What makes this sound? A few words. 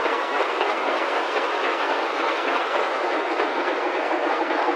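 printing press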